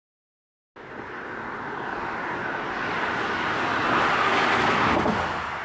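A van driving past: after about a second of silence its road and engine noise starts, grows steadily as it approaches, peaks about four and a half seconds in as it goes by, then fades as it moves away.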